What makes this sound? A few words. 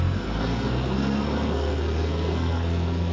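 aircraft engine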